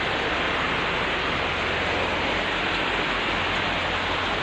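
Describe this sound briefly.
Heavy typhoon rain pouring down together with fast-flowing floodwater rushing through an alley: a steady, loud rush of water.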